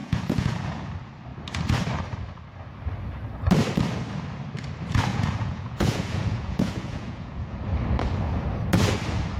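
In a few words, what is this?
fireworks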